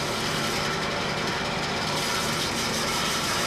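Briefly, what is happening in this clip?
Hydraulically powered sawmill running, its 27-horsepower hydraulic power unit's engine driving the main and secondary saw blades: a loud, steady mechanical din.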